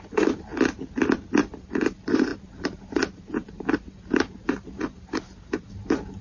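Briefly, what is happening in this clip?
A person chewing dry lump chalk.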